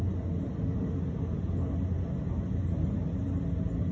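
Steady low rumble of a passenger train running along the line, heard from inside the carriage.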